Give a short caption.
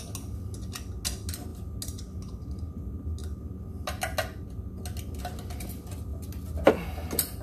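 Scooter tire being worked by hand onto its aluminium wheel rim: scattered clicks, knocks and rubbing as the bead is pushed over the rim, several sharper knocks among them. A steady low hum runs underneath.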